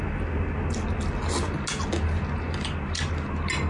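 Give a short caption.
Close-up eating sounds of a person eating chicken: chewing with scattered sharp clicks and smacks, over a steady low hum.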